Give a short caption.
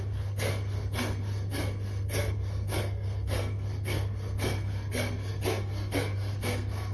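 Breath of fire.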